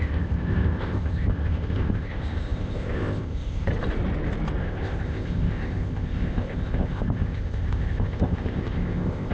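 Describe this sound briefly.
Mountain bike riding fast over a dirt trail: wind buffeting the microphone over the steady rumble and rattle of the tyres and bike on the rough ground.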